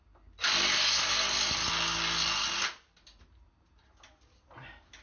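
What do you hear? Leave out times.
Cordless drill-driver run in four bursts.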